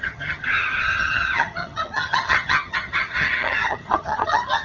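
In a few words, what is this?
laughter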